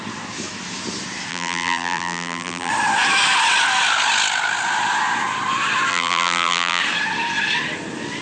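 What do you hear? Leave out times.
Track-day cars taking a corner one after another, engines revving and tyres squealing as they slide through. There are three loud passes.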